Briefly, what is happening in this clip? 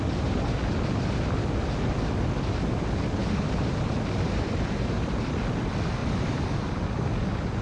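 A car driving at speed: steady road and tyre noise with wind rush.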